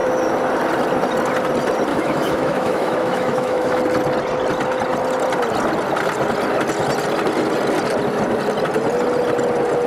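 Taiwan Sugar narrow-gauge railway train running, its sound sped up eightfold: a fast, even mechanical clatter with a steady engine tone. The tone dips lower about five seconds in and comes back up near the end.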